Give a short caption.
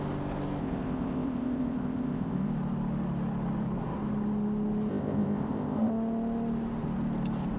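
Nissan 370Z's 3.7-litre V6 running hard on track. The engine pitch climbs and drops several times.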